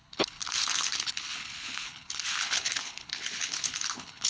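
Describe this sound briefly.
Plastic and paper packaging of a diamond painting kit crinkling and rustling as it is handled, with irregular crackles throughout.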